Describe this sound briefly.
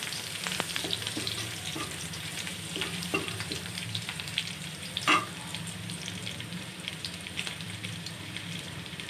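Garlic and green chillies sizzling and crackling as they fry in hot oil in an aluminium kadai, stirred with a wooden spatula that scrapes against the pan.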